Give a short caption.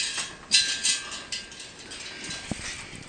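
Rustling and light clinking of things in a bag as a cat noses and paws through it, in short irregular bursts.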